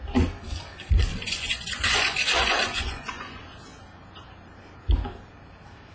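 Baseball trading cards being handled at a desk. There are a few sharp knocks as cards are set down or tapped against the tabletop, the loudest about a second in and another late on. In the middle is a rustle of cards sliding against each other.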